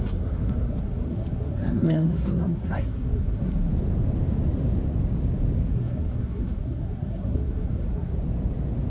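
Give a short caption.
Steady low outdoor rumble with a rough, fluctuating texture.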